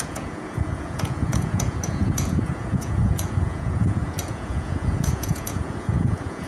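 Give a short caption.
Handling noise as beaded organza fabric is moved and turned by hand: an uneven low rumble with scattered small sharp clicks at irregular times.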